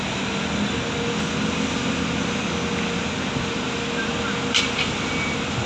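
Steady drone of heavy diesel machinery, a mobile crane lowering a pontoon-tracked amphibious excavator on its hoist. One sharp click about four and a half seconds in.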